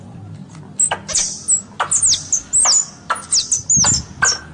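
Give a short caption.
Squirrel calls played as a hunting lure: a fast, irregular run of short, high-pitched chirps, each dipping in pitch, mixed with sharp clicks.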